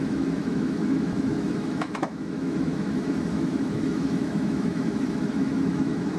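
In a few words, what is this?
hammer; gas forge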